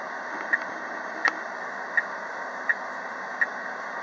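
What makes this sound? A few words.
ticking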